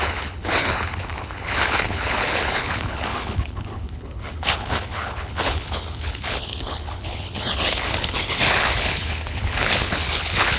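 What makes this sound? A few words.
footsteps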